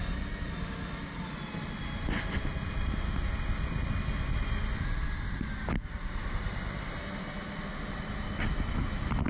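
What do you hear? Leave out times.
Heavy-equipment engine running steadily, with a few sharp knocks along the way.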